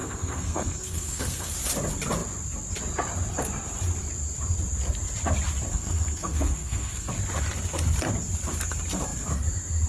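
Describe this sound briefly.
Goats feeding on leafy awar-awar (Ficus septica) branches: scattered short crunches, rustles and knocks as leaves and stems are pulled, torn and chewed against the wooden slats of the pen. A steady high hum runs underneath throughout.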